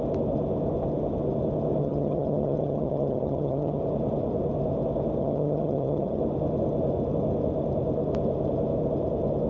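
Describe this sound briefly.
Steady engine drone and road noise inside a semi-truck's cab cruising at highway speed, with a constant low hum.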